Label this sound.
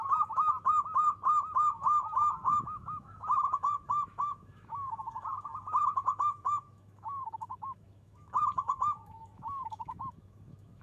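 zebra dove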